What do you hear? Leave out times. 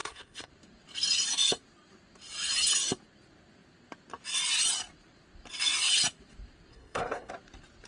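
Hand tools working bamboo: four long rasping strokes.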